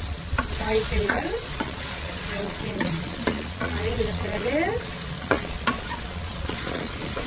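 Steel ladle stirring chopped vegetables frying in oil in an aluminium kadai: a steady sizzle with scraping, and about half a dozen sharp clinks of the ladle against the pan.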